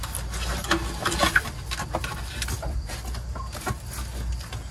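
Metal shovel scraping and chopping into caked-up dirt and droppings on a chicken coop floor: a series of short, irregular scrapes and knocks.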